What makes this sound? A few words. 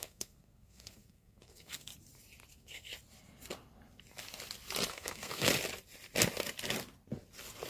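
paper rustling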